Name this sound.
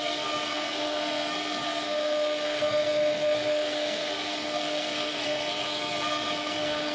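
CNC router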